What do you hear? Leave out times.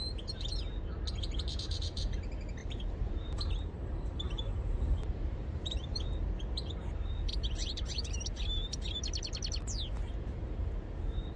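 European goldfinch singing.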